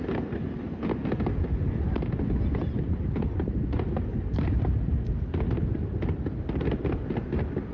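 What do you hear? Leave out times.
Aerial fireworks shells bursting.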